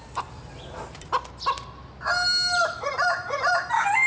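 Rooster clucking in a run of short, wavering calls, then starting a long crow about four seconds in.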